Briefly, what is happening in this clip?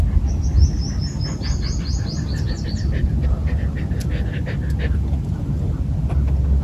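A dog eating from a plastic bowl.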